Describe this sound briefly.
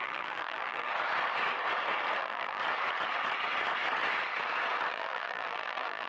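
Plarail battery-powered toy train running on plastic track.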